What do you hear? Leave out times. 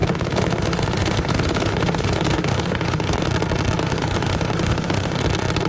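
Junior dragster's single-cylinder engine idling steadily, with no revving.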